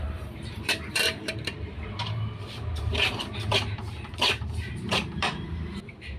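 A metal spoon scraping and knocking against a steel bowl while wheat flour and sugar are stirred together: about nine short, sharp strokes at an uneven pace.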